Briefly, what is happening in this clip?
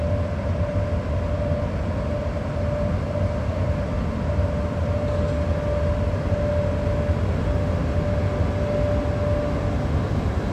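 VR Class Sr1 electric locomotive standing ready to depart, its electrical equipment giving a steady whine over a low rumble.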